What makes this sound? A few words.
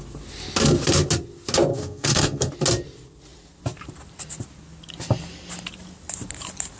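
door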